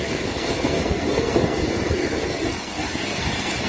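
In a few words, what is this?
freight train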